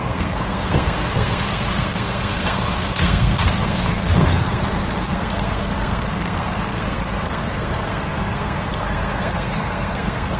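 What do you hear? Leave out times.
Spring rolls (chả giò) deep-frying in a wok of hot oil.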